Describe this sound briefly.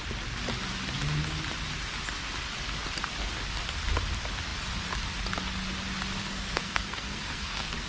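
Pouring rain falling steadily in a dense, even hiss, with scattered sharper drop ticks close by.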